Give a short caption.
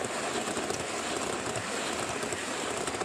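Gauge 1 model train's coaches rolling past close by, a steady clatter of metal wheels on the track.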